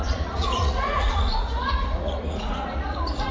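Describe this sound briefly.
Basketball bouncing on a hardwood gym floor during play, repeated thuds echoing in a large hall, with indistinct players' and spectators' voices.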